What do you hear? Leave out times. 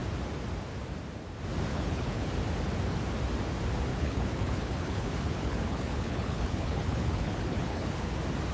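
Steady pink noise: an even, unbroken hiss weighted toward the low end.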